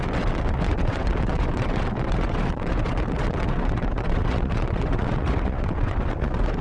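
Wind buffeting the microphone of a camera held out of a fast-moving passenger train, over the steady rumble of the coach's wheels on the track, with frequent sharp clicks and clacks.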